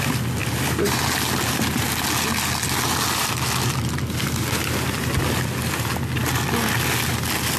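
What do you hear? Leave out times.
Rustling and clattering of trash being rummaged through by hand in a dumpster, with a few sharp clicks, over a steady low hum.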